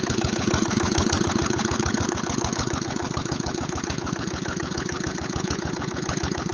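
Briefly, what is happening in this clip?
16 HP Peter diesel engine running steadily in an even, rapid beat of firing pulses, belted to a water pump.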